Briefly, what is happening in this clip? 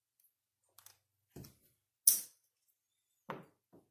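Casino chips clacking as they are picked up and set down on a craps table layout: about a dozen separate sharp clicks at uneven intervals.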